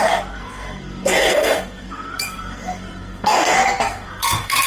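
A person coughing several times, in short sharp coughs spread through, with the last two close together near the end.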